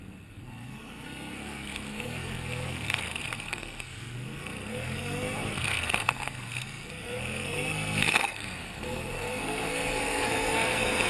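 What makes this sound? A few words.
ATV engine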